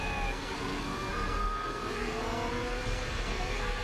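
A group of motorcycles, sport bikes and a dirt bike among them, riding together at speed. Several engines are heard at once, their pitches rising and falling as the riders work the throttles, over a steady rush of noise.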